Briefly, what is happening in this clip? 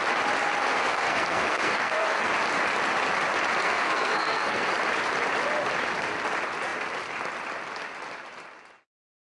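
Theatre audience applauding, with a few voices calling out over the clapping.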